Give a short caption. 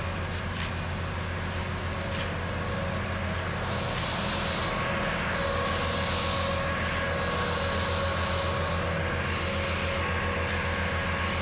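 Tree chipper engine running loud and steady.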